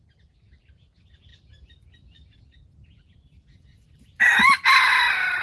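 A junglefowl rooster crowing once near the end: a short crow of about a second and a half that breaks briefly after its rising opening note, then holds level. Faint bird chirps before it.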